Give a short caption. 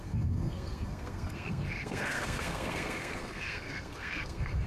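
Ducks and geese calling on a wetland, short pitched calls scattered through.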